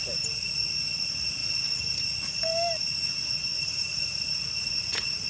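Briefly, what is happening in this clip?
Steady high-pitched drone of insects.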